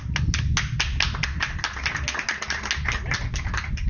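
Applause from a small group of people: many hands clapping in a fast, irregular patter.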